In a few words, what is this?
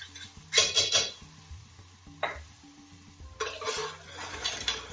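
stirring pot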